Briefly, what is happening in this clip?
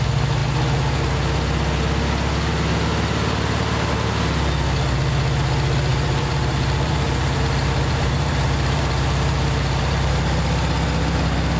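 Air-cooled 36 hp VW flat-four engine running at a raised fast idle, set so its alternator can keep the battery charging under a space-heater load.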